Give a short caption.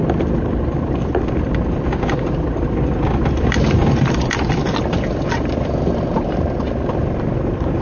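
Mitsubishi Pajero Mk2 running at low speed as it crawls down a rough, rocky dirt track, heard from inside the cabin. A few sharp knocks and rattles come as it goes over the bumps.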